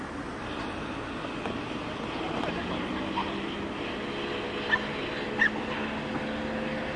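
Steady distant engine hum over outdoor background noise, with two short high-pitched calls a little after halfway.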